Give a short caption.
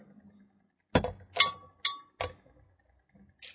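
Glass fluorescent lamp tubes clinking and knocking as they are handled and laid down.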